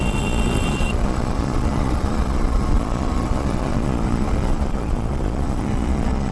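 KTM 390 Adventure's single-cylinder engine running at road speed, under a steady low rumble of wind and road noise. A brief high-pitched tone sounds for about a second near the start.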